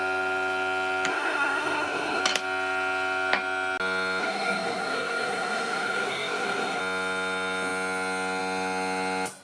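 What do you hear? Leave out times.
Table-mounted wood router running at speed.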